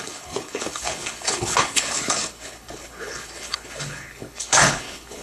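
Footsteps and bumps of people going down a staircase, with scattered sharp knocks and rustling; the loudest thump comes about four and a half seconds in.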